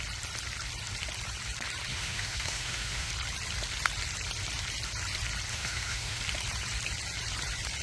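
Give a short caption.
Steady rain falling.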